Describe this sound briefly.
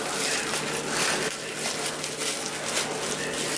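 Clear plastic oven bake bag crinkling and rustling in dense, irregular crackles as hands twist and knot its neck.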